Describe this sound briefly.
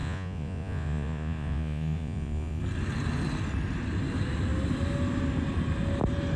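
Large XCMG mining haul truck running as it drives, a steady low rumble with a faint whine that drifts up and down in pitch.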